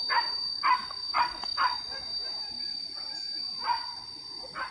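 Hunting dogs barking on a wild boar hunt: a quick run of barks about two a second, a pause, then a few more barks near the end. A steady high insect drone runs underneath.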